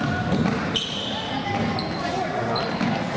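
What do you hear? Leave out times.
Basketball game in a gymnasium: the ball bouncing on the hardwood floor amid players and spectators calling out, all echoing in the large hall.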